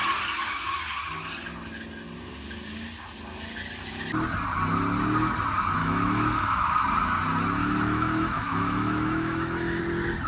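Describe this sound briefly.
Pickup truck drifting in circles on a wet track: the engine revs up and down over and over, its pitch climbing with each rev, over the hiss and squeal of spinning tyres.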